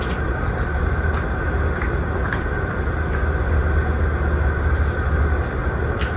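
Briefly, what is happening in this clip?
A small 11-year-old dog slowly chewing a hard treat: faint, scattered clicks and crunches of chewing over a low steady hum. The treat is hard for the old dog to get through.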